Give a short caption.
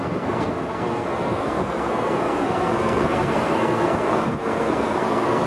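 Steady drone of a ferry's engines and deck machinery, with a constant low hum tone running through it.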